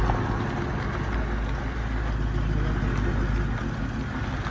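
Car rolling slowly along a dirt track, heard from the cabin: a steady low rumble of engine and tyres on the gravel.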